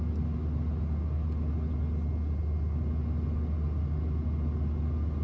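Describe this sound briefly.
Steady in-flight cabin drone of a Bombardier CRJ-900 airliner: its rear-mounted turbofan engines and the airflow over the fuselage, a loud deep hum with a few faint steady tones above it.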